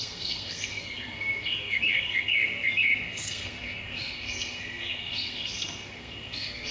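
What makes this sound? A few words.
bird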